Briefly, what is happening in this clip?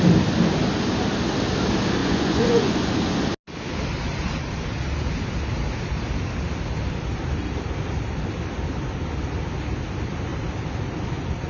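Muddy floodwater rushing in a steady, loud noisy wash.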